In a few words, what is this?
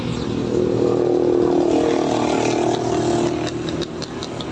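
road traffic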